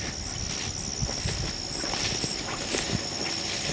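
Footsteps swishing and crunching through tall grass and weeds, with a steady high-pitched insect drone from the field.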